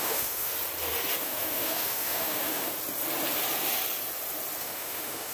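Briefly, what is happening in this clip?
Garden hose with a pistol-grip spray nozzle spraying water onto a car's bodywork, a steady hiss of spray that rises and dips slightly as the jet moves over the panels.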